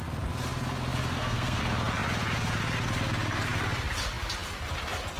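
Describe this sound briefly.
Wet squishing of hands scrubbing a shampoo-lathered scalp.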